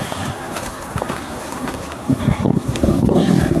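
Footsteps walking on hard ground, starting a little past halfway and getting louder, after a quieter stretch of faint steady background noise.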